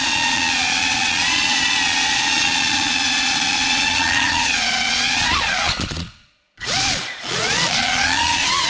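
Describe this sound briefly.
A GEPRC CineLog35 cinewhoop's four brushless motors and ducted propellers whining in flight, the pitch wavering up and down with throttle.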